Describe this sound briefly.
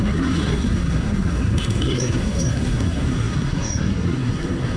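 Busy street traffic: motor vehicle engines running close by, with a few short horn toots.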